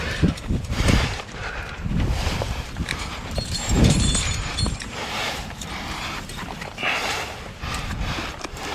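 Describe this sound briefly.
A rock climber's close-miked breathing as he climbs, with rustle and scrapes of hands, shoes, clothing and rope against the limestone. Irregular low rumbles from wind or handling on the body-mounted camera's microphone come through.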